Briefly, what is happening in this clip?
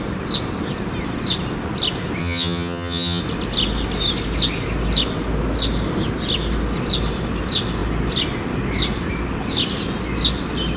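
Small birds chirping.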